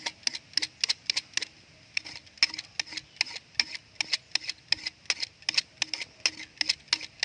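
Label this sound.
knife scraping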